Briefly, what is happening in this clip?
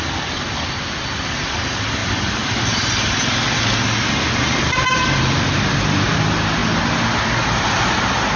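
Street traffic rumbling steadily.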